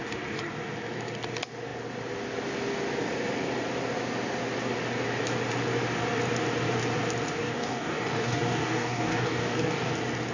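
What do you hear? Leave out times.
Steady mechanical hum and rumble of commercial kitchen ventilation, with a few short clicks and clatters; its tone shifts a couple of times.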